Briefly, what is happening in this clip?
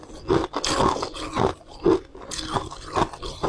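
Coloured ice cubes being crunched and chewed close to the microphone.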